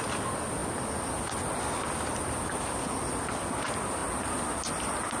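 Light footsteps climbing granite stone steps, about nine soft scattered taps over a steady outdoor background hiss.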